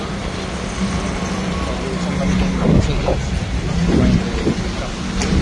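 Street traffic: cars driving past with a steady low engine hum under a constant rush of noise. Short bursts of voices come through about halfway in and again near the end.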